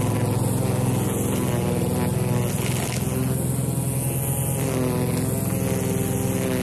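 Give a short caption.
Lawn-care machinery running.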